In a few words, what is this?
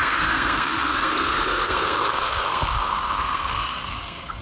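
hiss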